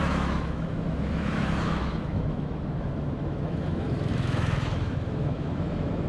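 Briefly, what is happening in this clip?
Diesel engines of heavy earthmoving machinery running steadily.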